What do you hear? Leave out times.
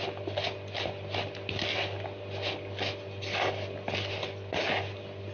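Dry glutinous rice flour and chopped vegetables being stirred and tossed by hand in a plastic bowl: soft, irregular rustling and scraping strokes.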